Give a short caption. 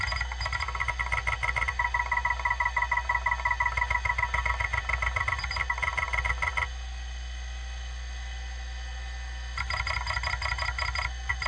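Kalok KL-320 MFM hard drive running, its spindle humming steadily under long runs of rapid, buzzing head-seek clicks.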